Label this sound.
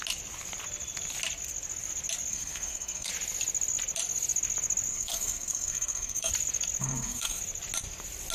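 crickets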